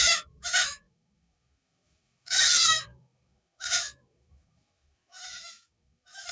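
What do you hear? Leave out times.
Goat bleating over and over: about eleven short, wavering bleats with gaps between them, a few of them fainter.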